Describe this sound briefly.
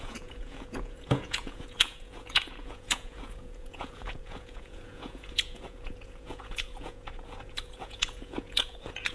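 Close-up eating sounds: wet chewing with many small sharp crunches as raw beef with crisp shredded white pear is bitten and chewed.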